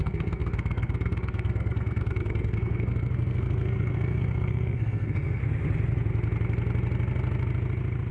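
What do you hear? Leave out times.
The 1340 cc Evolution V-twin of a 1991 Harley-Davidson Electra Glide sidecar rig running on the road through a fish-tail silencer.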